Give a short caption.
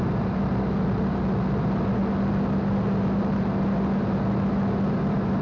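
Spitfire's V12 piston engine running steadily in flight, heard inside the cockpit: a loud, even drone with a strong low hum that holds one pitch, with no change in power.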